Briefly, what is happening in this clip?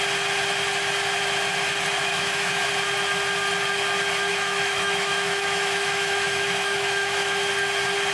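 CNC mill spindle running with a steady high whine while a 1 mm end mill cuts text into 4140 alloy steel under coolant spray, over a constant hiss.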